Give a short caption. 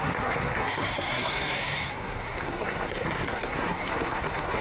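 Underwater sound of a scuba diver breathing through a regulator.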